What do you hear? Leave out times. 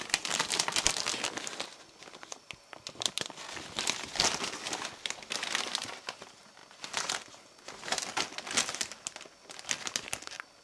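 Thin plastic sheeting of a large plastic bag crinkling and crackling as it is handled close to the microphone.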